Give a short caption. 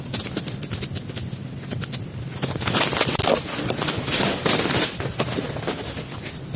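Ferns and grass being pulled up and cleared by hand: irregular crackling and snapping of stems and leaves, in clusters.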